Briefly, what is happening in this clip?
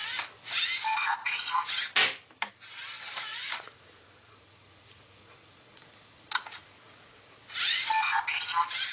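LEGO Mindstorms EV3 SPIK3R robot running its tail-firing program: its servo motors whir in several short bursts, with two sharp cracks as the tail launcher fires projectiles.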